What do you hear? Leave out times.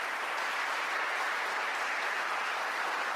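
Audience applauding steadily, a dense, even clapping that holds without a break.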